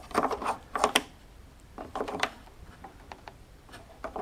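Plastic clicks and scrapes of a bulb socket being twisted into a tail light housing, a tight fit. A few short, sharp clicks come at irregular moments, with brief handling rustles between them.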